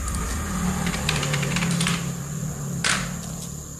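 Computer keyboard keys and mouse clicks: a few scattered taps, the sharpest one about three seconds in, over a steady low hum.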